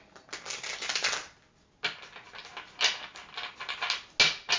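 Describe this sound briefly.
A deck of tarot cards being shuffled by hand: repeated short bursts of cards sliding and riffling against each other, with sharp snaps now and then.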